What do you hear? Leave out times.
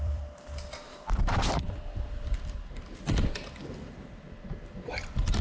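Handling noise from an FPV drone's onboard camera being picked up and moved by hand: low thumps.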